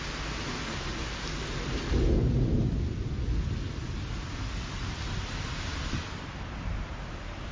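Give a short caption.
Rain falling steadily.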